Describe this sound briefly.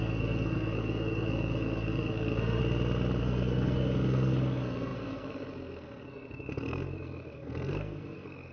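RC model John Deere 9620 4x4 tractor driving, a steady high whine over a low hum that rises and falls in pitch with its speed.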